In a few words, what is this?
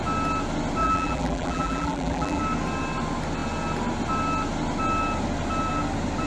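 road roller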